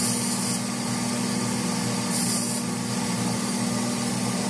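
Belt grinder with a 10-inch contact wheel running with a steady hum, while a steel knife blade is hollow-ground on it: two brief hissing touches of the blade against the belt, one at the start and one about two and a half seconds in.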